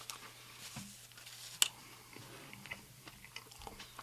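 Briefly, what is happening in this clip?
Close-up eating sounds: a man biting into and chewing an egg salad sandwich, with crunchy bites and wet mouth clicks.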